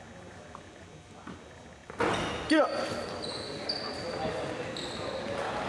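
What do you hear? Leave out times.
Basketball game sounds in a gymnasium: a ball bouncing on the hardwood floor and sneakers squeaking in short, high chirps, with spectators' voices.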